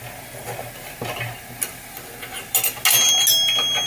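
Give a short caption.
Small chime-box parts handled on a workbench: scattered light clicks and taps of metal and plastic pieces.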